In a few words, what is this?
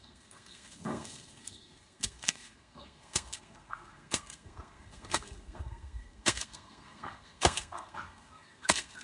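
hoe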